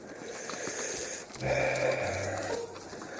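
A man humming softly through closed lips: a breathy lead-in, then two low notes about one and a half seconds in, the second lower than the first.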